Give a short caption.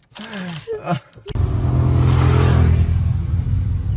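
A baboon on a car clambering over the windscreen and roof, a quick series of sharp taps and knocks with a brief voice among them.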